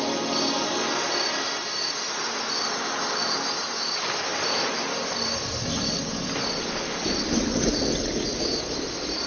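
Night insect chorus: crickets chirping in a regular pulse over a continuous high trill. From about halfway a low rustling rumble comes in, loudest near the end.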